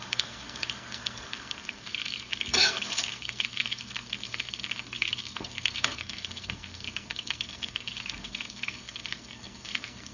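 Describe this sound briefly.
Chicken-wrapped scotch eggs deep-frying in a pot of oil on lowered heat: a steady crackling sizzle of bubbling oil, with a few short clicks now and then.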